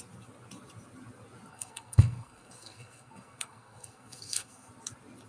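Hands handling a roll of painter's tape and silk flower petals: faint clicks and light rustles, with one dull thump about one and a half seconds in.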